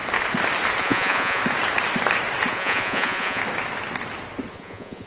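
Audience applauding, starting at once and dying away over the last second or two.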